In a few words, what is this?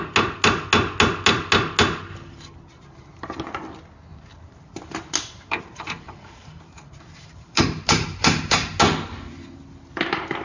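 socket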